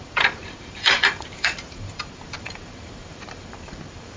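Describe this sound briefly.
Small plastic clicks and taps from fitting a Raspberry Pi camera module and its ribbon cable into a plastic Lego-style Pi case.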